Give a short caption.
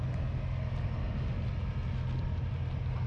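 Kubota M7-153's 6.1-litre four-cylinder diesel engine running steadily at a constant speed.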